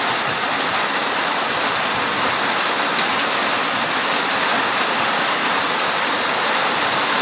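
Heavy rain driven by strong squall wind, a steady dense hiss of rain with no let-up.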